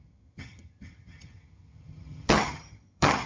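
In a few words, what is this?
pistol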